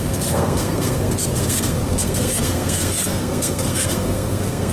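Felt-tip marker writing on a paper flip chart: a run of short, faint scratchy pen strokes as a word is written out.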